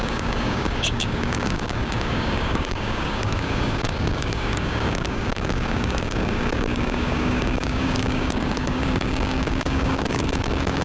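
Wind buffeting and crackling hard on the microphone of a Yamaha FZ V3 motorcycle ridden at speed, with the 149cc single-cylinder engine's steady hum underneath, clearest in the second half.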